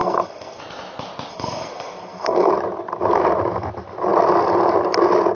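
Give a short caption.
Scraping and rubbing handling noise from a barrel-mounted camera as the paintball marker is moved and braced against a rotting log, in repeated bouts.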